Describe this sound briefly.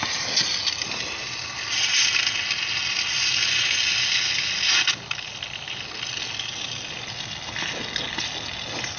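Air and diesel fuel sputtering and hissing out of the opened bleeder screw on a Duramax fuel filter housing as the hand primer is pumped, purging air from the fuel system.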